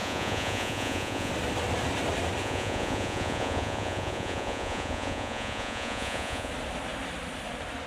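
Regional passenger train of double-deck coaches passing close by and pulling away: a steady rumble and rattle of wheels on the rails that eases off gradually over the last few seconds.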